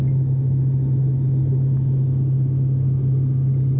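Turboprop airliner's engine and propeller drone heard inside the passenger cabin while climbing after take-off: a loud, steady low hum over a rumble.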